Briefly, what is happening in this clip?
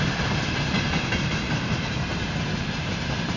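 Freight train wagons rolling past on the rails: a steady heavy rumble with the wheels clacking over rail joints, and a thin steady high whine above it.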